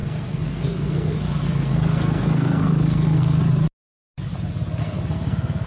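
A steady, low engine drone from a motor vehicle running, growing louder about halfway through. It breaks off into a half-second gap of silence before resuming.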